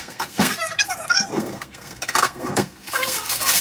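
Metal baking sheet clanking against other pans as it is pulled from a kitchen range's bottom storage drawer, with the drawer sliding and shutting: several sharp knocks and clanks.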